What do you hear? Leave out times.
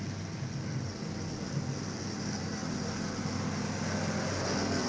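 A GMC military truck's engine running steadily.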